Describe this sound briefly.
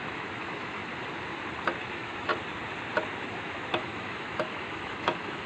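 Water rushing steadily through a net fish barrier strung across a flooded channel.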